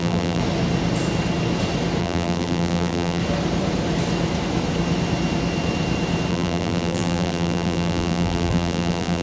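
Presstek Dimension 225 computer-to-plate system running: a steady machine hum with a thin constant high whine, and a faint short high tick about every three seconds.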